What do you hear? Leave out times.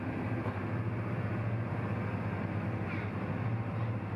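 Sightseeing boat's engine running steadily under way, heard from inside the cabin as a constant low hum over the rush of water along the hull.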